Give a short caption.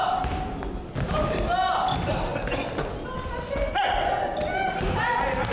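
Basketball dribbled on a hardwood gym floor, its bounces ringing in the hall, with players' and onlookers' voices shouting throughout.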